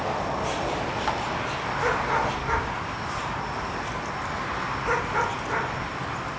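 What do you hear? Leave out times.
A dog barking in short yaps, about a dozen in irregular clusters of two or three, over a steady hiss.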